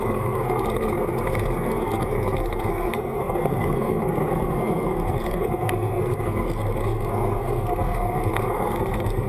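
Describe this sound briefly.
Bicycle front tyre rolling over city pavement, heard from a camera on the front fork: steady wind and road rumble with frequent small knocks and rattles from bumps.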